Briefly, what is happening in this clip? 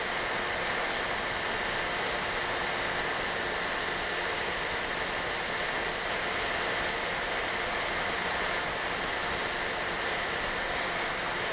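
Steady rushing noise of an RC plane in flight, heard from its onboard camera: the Dynam Hawk Sky's electric motor and propeller running at constant speed with wind over the microphone, a few faint steady tones within it.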